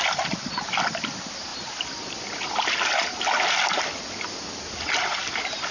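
Hands splashing and sloshing in shallow, muddy water in several bursts as someone gropes along the bottom for fish, the loudest a little after the middle.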